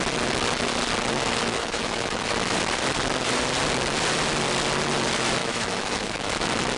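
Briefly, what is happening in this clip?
Multicopter's electric motors and propellers whirring in flight, heard over the onboard audio with a loud steady hiss.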